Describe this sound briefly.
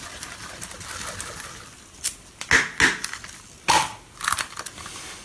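Handling of an aerosol whipped-cream can: faint rustling and crinkling.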